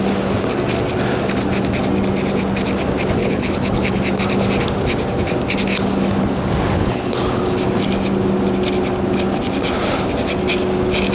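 Boning knife scraping and clicking faintly along the back of pork rib bones as the loin is cut away from the ribs, in scattered strokes that come more often in the second half. A low steady hum runs underneath.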